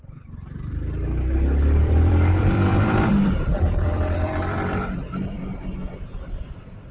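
Yamaha R15 V4's single-cylinder engine accelerating: it gets louder and rises in pitch for a couple of seconds, runs level, then eases off about five seconds in.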